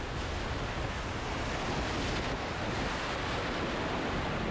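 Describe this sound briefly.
Loud, steady rush of river whitewater rapids, heard close up from a kayak.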